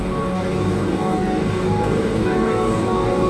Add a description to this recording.
Into the woods, birds singing, distant noise from the La Hulpe bells and a lot of traffic drones.